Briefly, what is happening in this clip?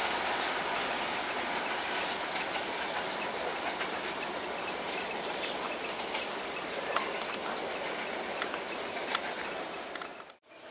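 Steady high-pitched chirring of insects over the running of a diesel train.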